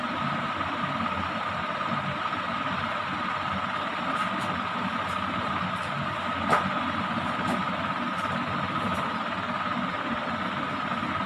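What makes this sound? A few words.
motor hum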